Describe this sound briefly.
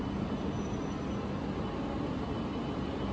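Shinkansen bullet train running through the station.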